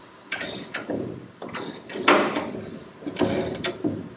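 Socket wrench on a long extension working a fastener deep inside a Mustang front shock tower: irregular metal scraping and clunks in three or four short bursts.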